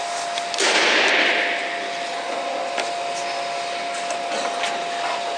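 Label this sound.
laser cutter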